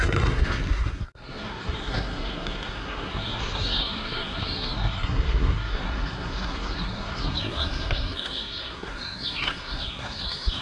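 Woodland songbirds chirping and singing, many short high calls over a steady background hiss. It opens with a louder second or so of other sound that cuts off suddenly.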